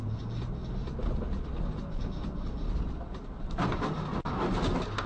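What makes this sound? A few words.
vehicle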